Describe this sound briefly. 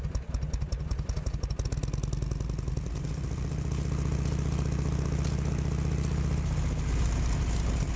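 Harley-Davidson Shovelhead FLH's V-twin engine running steadily.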